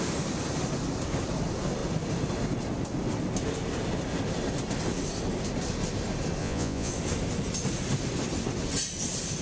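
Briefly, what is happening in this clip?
Mixed freight train rolling past at close range: a steady rumble and clatter of steel wheels on the rails.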